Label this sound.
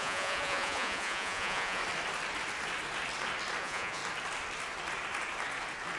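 audience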